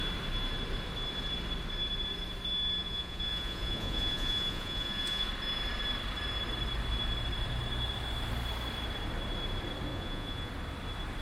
Sec., Xitun Rd., 台中市西屯區西墩里 - Under the highway
Traffic sound, Under the highway
Taichung City, Taiwan, 22 March 2017, ~13:00